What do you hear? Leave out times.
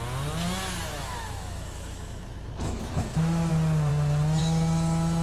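Tractor engine running steadily, driving a PTO skidding winch that reels a log in on its cable. Later a two-stroke chainsaw runs at high revs, its pitch rising and falling with the throttle, with a few abrupt changes in the sound.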